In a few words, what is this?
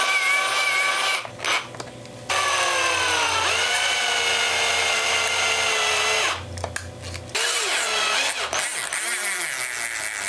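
cordless drill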